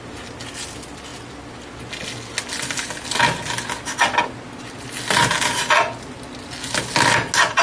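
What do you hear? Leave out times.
Chef's knife chopping scallions on a cutting board: short runs of quick blade taps against the board, five or so bursts with pauses between them.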